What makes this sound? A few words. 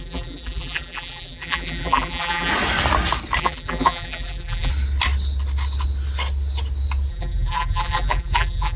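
toy parts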